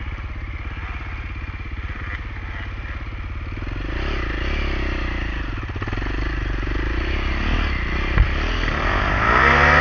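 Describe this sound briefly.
KTM trail bike engine running and revving up and down over rough ground.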